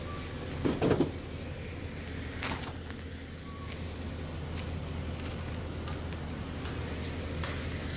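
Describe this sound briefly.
A large diesel engine runs steadily at idle on a drilling rig site, giving a constant low hum.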